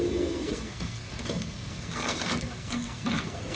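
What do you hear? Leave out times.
A dove cooing in low notes a couple of times, over the scrape and clink of a metal spoon mixing spice paste on a steel plate.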